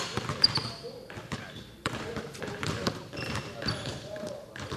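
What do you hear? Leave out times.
Basketball bouncing on a hardwood gym floor during dribbling drills: irregular thuds throughout, with people talking in the background.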